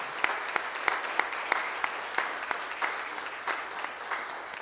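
A congregation applauding: many hands clapping together, with some single claps standing out sharply, the applause slowly dying down near the end.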